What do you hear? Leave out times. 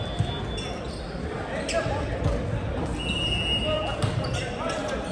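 Echoing din of a busy volleyball gym: many overlapping voices, with sharp slaps of volleyballs being hit and bounced.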